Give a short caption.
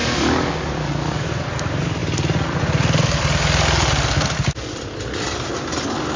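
Off-road motorcycle engines running and revving.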